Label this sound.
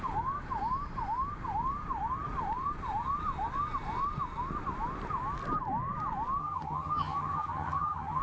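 siren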